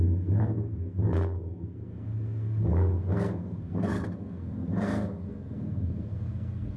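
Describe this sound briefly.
2018 Ford F-150's 5.0 V8 through a Flowmaster true dual exhaust with 4-inch dual-wall tips, revved again and again, heard at the tailpipe.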